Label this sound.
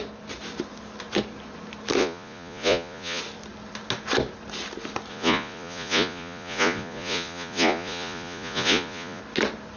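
slime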